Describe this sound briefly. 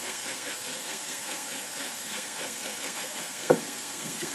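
Kitchen tap running into the sink, a steady hiss of water.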